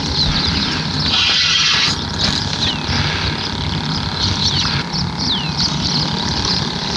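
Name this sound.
fish splash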